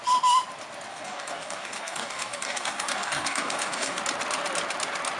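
Miniature steam locomotive giving two short toots on its whistle, then running past with a rapid, even clicking that grows louder as it draws near.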